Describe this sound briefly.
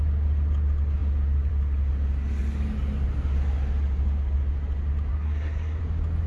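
Steady low drone of a car driving at road speed, heard from inside the cabin, with a few brief swells of noise as other vehicles pass.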